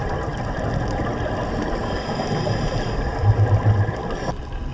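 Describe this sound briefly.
Muffled underwater noise picked up by a diving camera.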